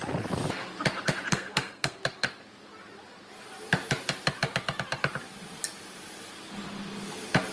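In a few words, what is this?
hammer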